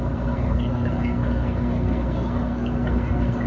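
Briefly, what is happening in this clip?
Reef aquarium equipment running: a steady pump hum with water trickling and dripping, and small ticks scattered throughout.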